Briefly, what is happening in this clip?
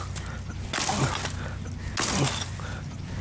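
Kikar (acacia) branches being chopped with a hand blade.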